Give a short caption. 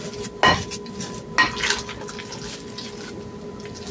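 Spatula knocking and scraping in a glass mixing bowl while meatloaf mixture is stirred: a few faint taps.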